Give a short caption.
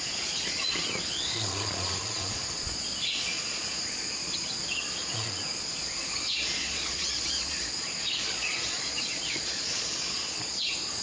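A steady, high-pitched insect chorus, with scattered faint clicks and taps.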